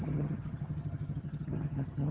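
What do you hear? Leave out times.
A small engine idling steadily with a fast, even low pulse, with a few short louder bursts over it.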